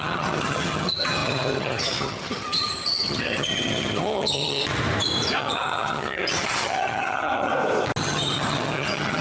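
Basketball game sound in an echoing gym: a basketball being dribbled on the court floor with repeated sharp bounces, mixed with players' voices calling out.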